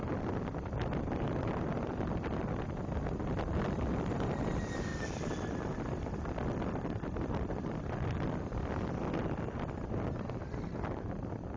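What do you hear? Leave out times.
Wind buffeting the microphone on a moving motorbike, a loud steady rush with the bike's motion and road noise underneath.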